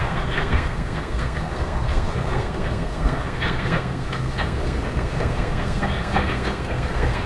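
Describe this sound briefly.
A paintbrush scrubbing and dabbing clear acrylic emulsion onto rough stone wall cladding, in irregular short scratchy strokes, over a steady low rumble.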